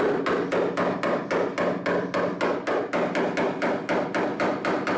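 Hammer striking the steel of a car door in a fast, even run of blows, about four a second, as the door skin is worked off.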